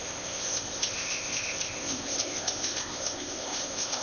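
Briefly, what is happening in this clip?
Potatoes being cut on a boti, a floor-mounted curved blade, making a run of small, irregular crisp cutting clicks. A steady high-pitched trill sounds behind them.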